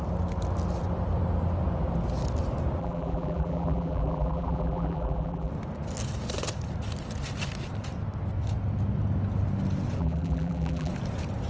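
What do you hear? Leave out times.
Dry leaves and twigs crackling and scraping in scattered sharp clicks as a hand works through leaf litter to pick morel mushrooms.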